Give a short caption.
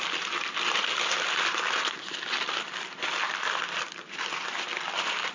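Aluminium foil and parchment paper crinkling and crumpling as hands fold and wrap them into a tight packet. The rustling runs on with a few brief lulls.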